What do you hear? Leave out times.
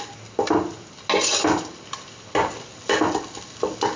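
Spatula scraping and knocking against a metal pan while scrambling an egg into a tomato and onion mixture: irregular strokes.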